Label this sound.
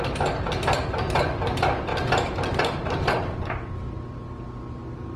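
boring mill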